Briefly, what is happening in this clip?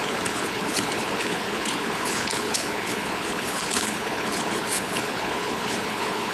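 Red origami paper being folded and creased by hand, giving a few short, crisp crackles of stiff paper. Under them runs a steady background hiss.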